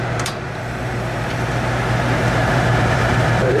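A sharp click about half a second in as the thermostat is turned on, then the Cavalier Coke machine's condensing unit compressor starts and runs with a low hum that slowly grows louder, over the steady whir of the evaporator fan.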